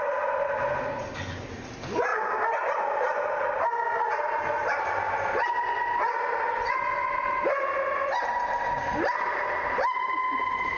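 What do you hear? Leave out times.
A dog vocalising in long, high, wavering whines and yips that shift up and down in pitch.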